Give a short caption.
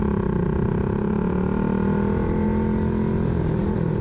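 Yamaha motorcycle engine running as the bike rides along, heard from the pillion seat with a rough wind rumble on the microphone. The engine note holds steady with small rises and falls.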